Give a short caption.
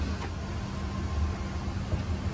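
Steady low hum and rush of an airliner cabin: the Boeing 777-300ER's air conditioning and aircraft systems running, with a few faint clicks.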